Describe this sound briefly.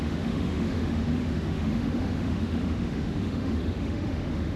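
Passenger ferry under way: a steady low engine rumble mixed with wind and rushing water on the open deck.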